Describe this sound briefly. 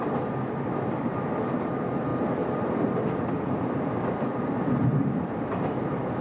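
Kobe Electric Railway 1100 series electric train running steadily, heard from the cab, with wheel-and-rail noise and a steady whine that rises slightly in pitch.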